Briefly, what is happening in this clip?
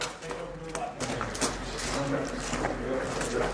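Several people's boots crunching on gravel in quick, irregular steps as they move in a group.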